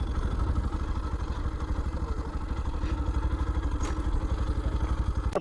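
Yamaha FZ V3 motorcycle's single-cylinder engine running steadily at low revs, a low even throb.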